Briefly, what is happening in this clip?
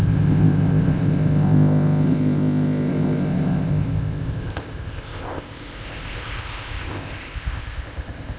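Royal Enfield Meteor 350's single-cylinder engine running at low speed. Its note rises and falls several times as it speeds up and slows.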